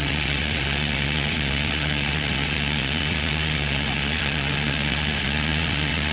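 Single-engine light aircraft's engine and propeller droning steadily in cruise flight, heard from inside the cockpit.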